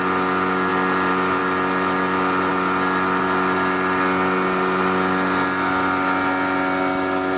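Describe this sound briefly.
Boat outboard motor running.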